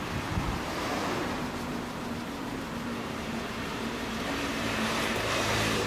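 Vehicle noise with a low steady hum, and a rushing swell about four and a half seconds in, like a vehicle going past.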